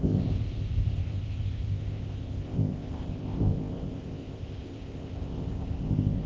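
Kleindienst Euro Combi car wash's rotating blue-and-green brush scrubbing across the front of the car, heard from inside the cabin as a steady low rumble. There is also a hiss of water spray, which grows louder near the end.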